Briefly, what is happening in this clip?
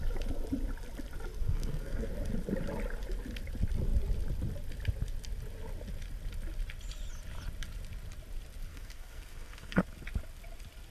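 Underwater sound of a freediver descending, picked up through an action camera's housing.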